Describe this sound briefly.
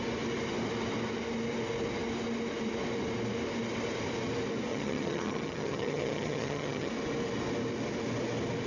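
Drax biomass hopper wagons of a freight train passing close at speed: a loud, steady rumble of steel wheels on the rails.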